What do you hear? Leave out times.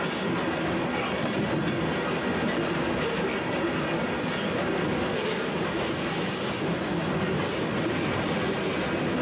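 Union Pacific freight train of aggregate hopper cars rolling past: a loud, steady rumble with the wheels clacking over the rail joints.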